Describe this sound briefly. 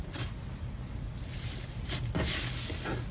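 Fingers poking, squishing and pulling apart a fluffy blue slime with small beads in it, giving irregular soft squishes and short crackly pops, several of them sharp and loud, over a steady low hum.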